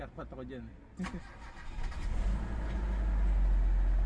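Mitsubishi Adventure's gasoline four-cylinder engine being started from cold: the starter cranks about a second in and the engine catches about two seconds in. It then settles into a steady cold-start fast idle.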